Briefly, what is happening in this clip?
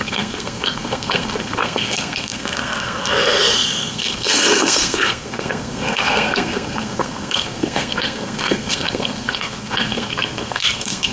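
Close-miked chewing and biting of a grilled chicken leg: many sharp, wet mouth clicks and crunchy bites.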